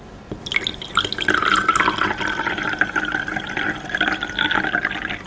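Water poured from a glass bottle into a drinking glass, a steady pour into the glass. It starts about a second in and stops just before the end.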